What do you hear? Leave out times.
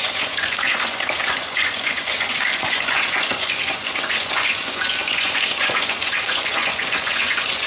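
Breaded smelt fish deep-frying in a pot of hot oil: a steady sizzle with a dense crackle of small pops.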